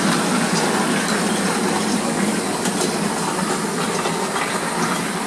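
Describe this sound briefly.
A model steam locomotive, a Bachmann Ivatt 4MT in OO gauge, running along layout track with a goods wagon: a steady rushing, hiss-like running noise with scattered sharp clicks from the wheels on the rails.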